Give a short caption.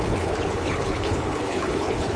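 Water lapping and trickling close by: a steady wash of small waves with scattered light ticks and drips.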